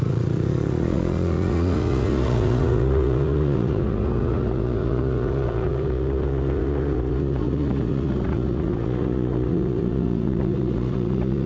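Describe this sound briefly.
Yamaha R15M's single-cylinder engine pulling up through the gears. The engine note rises and drops back sharply at each upshift, several times over.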